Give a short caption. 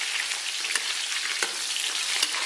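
Scallion, ginger and garlic sizzling hard in hot oil in a wok, with a metal ladle stirring them and clicking against the pan now and then.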